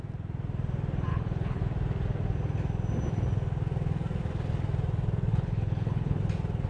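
Motorbike engine running steadily as it is ridden, a low, even rumble.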